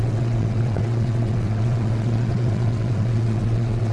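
Ground beef and tomato paste sizzling in a saucepan over a steady low hum, with one light tick about a second in.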